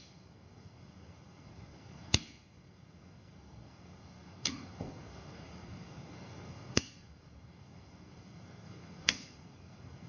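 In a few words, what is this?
relay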